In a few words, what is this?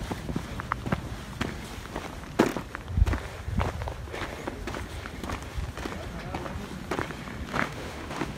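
footsteps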